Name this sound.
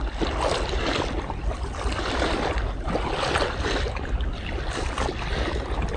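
sea waves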